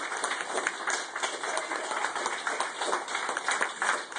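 Applause: the audience and the performers clapping their hands, a dense irregular patter that holds steady throughout.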